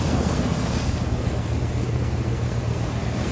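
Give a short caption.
Sea waves washing and breaking on rocky shore stones, with steady wind rumbling on the microphone.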